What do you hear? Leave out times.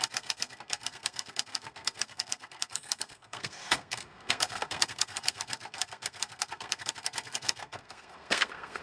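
A 1969 Hermes Rocket manual portable typewriter being typed on at speed: a fast, uneven run of sharp key clacks as the typebars strike the platen, with a few brief pauses and some louder single strokes.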